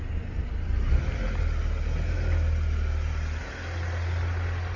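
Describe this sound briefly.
Small Hyundai cargo truck's engine running low as it drives slowly past close by, tyres hissing on the wet road.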